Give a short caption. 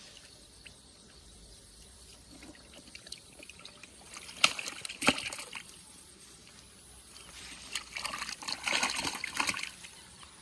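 Small water splashes as a baited hook and float on a bamboo fishing rod are cast into a shallow canal.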